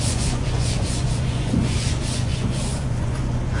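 Whiteboard eraser rubbing back and forth across a whiteboard in quick repeated strokes, wiping off marker writing; the strokes die away in the last second or so.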